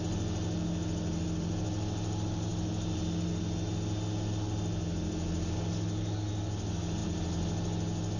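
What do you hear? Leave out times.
Gyrocopter engine and propeller running steadily in cruise flight, an unchanging drone with a steady rushing noise over it.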